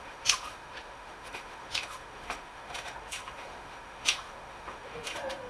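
Close-miked chewing of a mouthful of orange chicken and chow mein, with wet mouth sounds and a handful of sharp clicks and scrapes from a plastic fork working in a foam takeout box.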